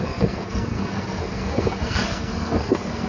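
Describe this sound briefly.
Cabin noise of a moving Nissan car: steady engine and road rumble with wind through a partly open side window.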